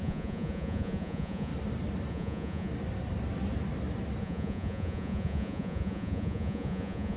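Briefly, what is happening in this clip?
Steady, loud whir of coffee roasting plant machinery: fans and blowers running air through the roaster's ducts and pipes.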